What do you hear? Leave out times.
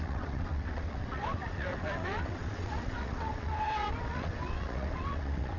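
Log flume boat riding up the chain lift.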